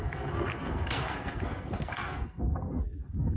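Roll-up rear door of a Unicell cargo box on a box truck being pulled up by hand: a rattling, rolling clatter with many small clicks for about three seconds, easing off as the door reaches the top.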